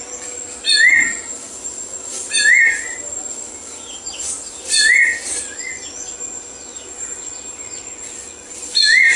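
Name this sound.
songbird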